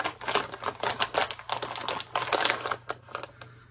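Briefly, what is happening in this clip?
Packaging crinkling and rustling by hand in a quick run of small crackles as a wrapped candle is unwrapped.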